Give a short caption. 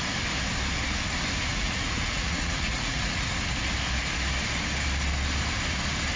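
Small waterfall pouring over rocks into a pool: a steady rushing and splashing of water with a low rumble underneath.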